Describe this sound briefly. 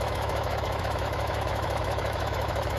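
A Caterpillar C13 ACERT inline-six diesel engine, out of a 980K wheel loader and run bare on the shop floor, idling steadily with an even low rumble.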